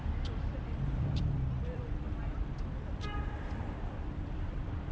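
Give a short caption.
City street sound: a steady rumble of road traffic, with passersby's voices and scattered sharp clicks.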